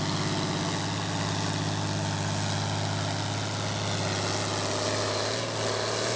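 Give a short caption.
Farm stock diesel pulling tractor running hard at full throttle under load on the sled.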